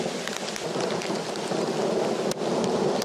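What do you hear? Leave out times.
Steady rain falling on leaves.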